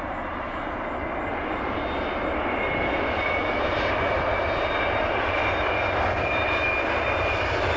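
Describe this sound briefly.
Embraer ERJ-145 regional jet's two rear-mounted turbofans at takeoff power, growing louder with a rising turbine whine as it runs down the runway and lifts off.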